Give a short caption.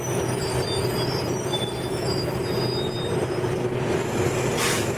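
Cabin noise of a 1998 NovaBus RTS-06 diesel transit bus: a steady engine and road drone.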